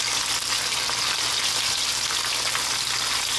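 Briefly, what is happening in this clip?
Battered pork back ribs deep-frying in a pan of hot oil: a steady, dense crackling sizzle. A few light clicks come as wooden chopsticks turn the pieces.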